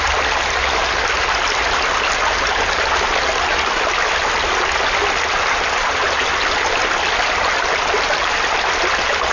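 Playback of an outdoor ambience field recording: a steady, even rush of noise, with a low-end rumble underneath it that is unwanted background noise in the recording.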